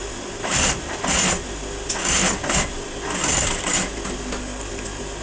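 Industrial sewing machine stitching in about five short bursts while the checked cotton fabric is shifted and rustled under the presser foot, over a steady low motor hum.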